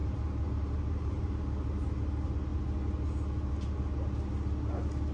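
Cabin drone of a New Flyer Xcelsior XDE60 hybrid articulated bus, with its Cummins ISL9 diesel and Allison H 50 EP hybrid drive running. It is a steady low hum with several even tones.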